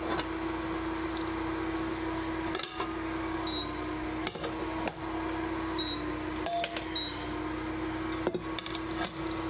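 Steady hum of an RCA induction cooktop running, with knocks and clatter of a steel wok and a flat plate as the omelette is turned over onto the plate and slid back into the pan. A few short high beeps sound in the middle while the wok is off the cooktop.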